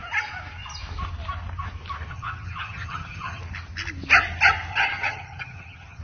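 A flock of domestic mallard ducks quacking, a run of short, falling quacks about two a second, with a few louder calls a little past the middle.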